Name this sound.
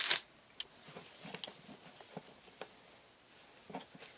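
packing material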